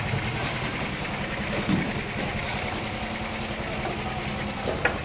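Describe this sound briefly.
Small engine of a portable drum concrete mixer running steadily with a fast, even chug.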